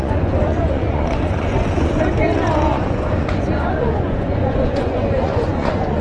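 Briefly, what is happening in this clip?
Busy city-street ambience: passers-by talking nearby over a steady low rumble of road traffic.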